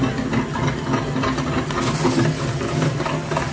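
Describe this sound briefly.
Small speed-controlled electric gear motor switched on and driving a meat-grinder head, running with a steady mechanical hum and a few sharp clicks.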